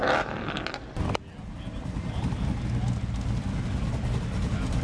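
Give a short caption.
Mustang GT's 5.0 V8 accelerating hard away.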